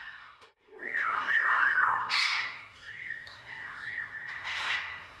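African grey parrots calling: a run of whistles that each slide down in pitch, several in quick succession, broken by two harsh squawks.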